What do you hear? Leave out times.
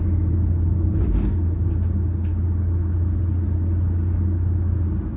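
Steady low rumble of a car's engine and tyre road noise heard from inside the cabin while driving, swelling and easing a little, with a few faint clicks.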